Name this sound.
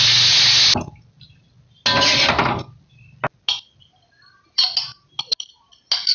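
wok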